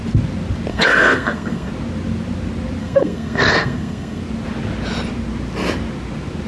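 Two short, sharp sneeze-like snorts about two and a half seconds apart, the first the louder, with a soft thump just before them.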